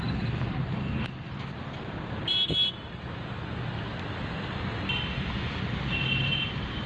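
Road traffic heard from inside a moving car: a steady engine and road hum, with a loud car horn honk about two seconds in and several shorter, fainter honks in the second half.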